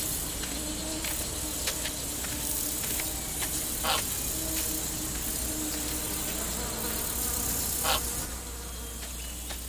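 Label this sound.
insect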